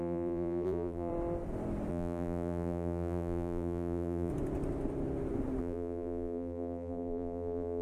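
Kawasaki Z900 inline-four engine running hard under acceleration, its pitch climbing slowly in each gear, with upshifts about a second in, near six seconds and near nine seconds where the pitch briefly drops.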